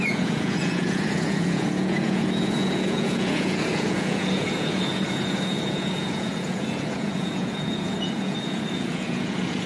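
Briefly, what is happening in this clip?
Road traffic crossing a railway level crossing: motorcycles, a minibus and cars passing over the rails, their engines and tyres making a steady mixed noise.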